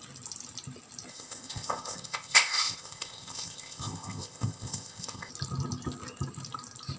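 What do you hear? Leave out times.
Thick chicken gravy simmering faintly in a nonstick pan.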